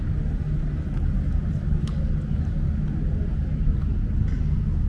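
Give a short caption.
Steady low mechanical hum, like idling engines or a generator, under outdoor street ambience, with a few faint clicks.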